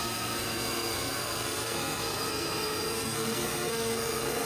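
Mazak FF-510 horizontal machining center's spindle running at about 8,000 RPM: a steady machine hum with several held tones that change about three seconds in.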